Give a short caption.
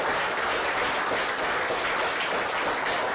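An audience applauding, many hands clapping loudly and steadily.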